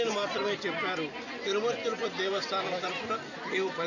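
A man speaking, with other voices chattering around him.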